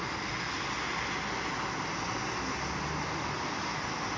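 Steady traffic noise from a wet multi-lane road: tyres hissing on rain-soaked asphalt over a low rumble of passing cars.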